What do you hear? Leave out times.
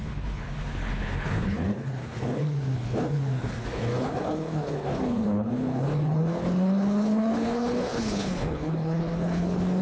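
Alfa Romeo twin-cam four-cylinder engine accelerating hard through the gears, heard from inside the car. The revs climb and fall back at each upshift.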